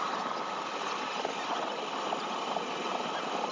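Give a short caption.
Preserved Brooklyn Union Elevated gate car running along the track, with loud, steady wheel and rail noise. Over it a whine rises slowly in pitch as the car picks up speed.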